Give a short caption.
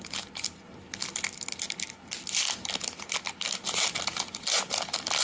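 A 2020 Topps Heritage High Number baseball card pack wrapper being torn open and crinkled by hand.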